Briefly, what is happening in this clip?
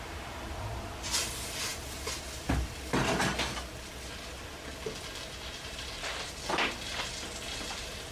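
Occasional knocks and clatters of kitchen utensils and containers being handled, a spatula against a tub and pot.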